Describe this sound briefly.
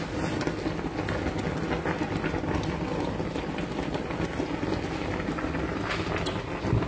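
Noodles boiling in a steaming saucepan with a steady bubbling. A few sharp knocks come over it.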